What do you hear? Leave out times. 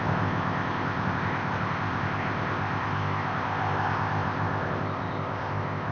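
Jet airliner engines running steadily.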